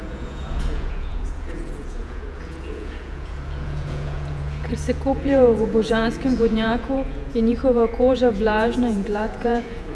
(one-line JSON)
{"title": "Secret listening to Eurydice, Celje, Slovenia - Public reading 7 in Likovni salon Celje", "date": "2012-12-20 19:20:00", "description": "time fragment from 46m13s till 51m15s of one hour performance Secret listening to Eurydice 7 and Public reading, on the occasion of exhibition opening of artist Andreja Džakušič", "latitude": "46.23", "longitude": "15.26", "altitude": "241", "timezone": "Europe/Ljubljana"}